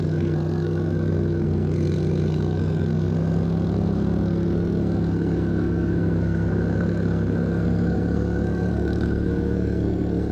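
Polaris Sportsman 1000 ATV's twin-cylinder engine chugging along steadily at low revs under light load.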